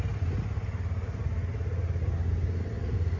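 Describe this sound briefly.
A vehicle engine running at a steady idle with an even low pulse.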